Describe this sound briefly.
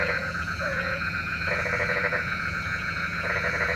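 Frogs croaking.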